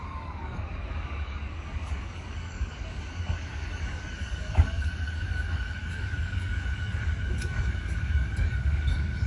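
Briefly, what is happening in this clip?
JR East E233-series Keiyo Line electric train pulling out of the station under a steady low rumble.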